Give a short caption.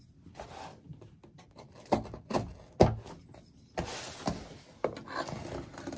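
Small folding knife slitting the packing tape on a cardboard shipping box, with scratchy cutting strokes. Several sharp knocks sound as the box is handled on a wooden tabletop.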